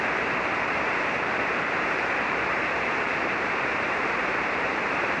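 Steady hiss of HF band noise from a ham radio receiver tuned to an SSB voice channel on the 40-metre band, with no station transmitting. The hiss is cut off above about 3 kHz by the receiver's SSB filter.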